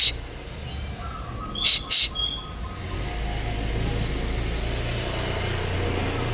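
Two pairs of short, high bird calls, the two calls in each pair close together and the pairs about two seconds apart. A steady low rumble of background noise rises from about three seconds in.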